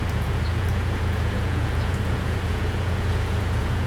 Datong Rd., Chenggong Township - Rain and Traffic Sound
Traffic Sound, The sound of rain, Thunder, In front of the convenience store
Zoom H2n MS+XY
Chenggong Township, Taitung County, Taiwan, 8 September 2014, 16:10